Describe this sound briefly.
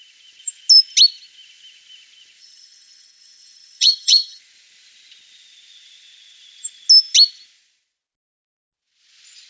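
Small songbirds calling.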